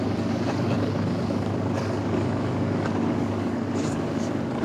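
A boat's engine running steadily: a low, even drone with a light hiss over it.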